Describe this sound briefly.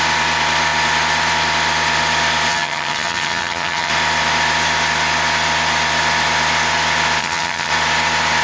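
Kubota-based tractor engine idling steadily.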